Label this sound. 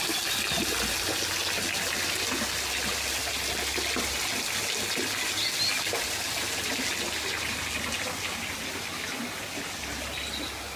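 waterfall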